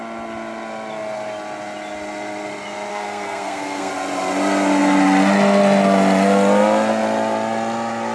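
RC Cub model airplane's motor running at part throttle in slow flight, growing louder as the plane passes close about two-thirds of the way in, then fading.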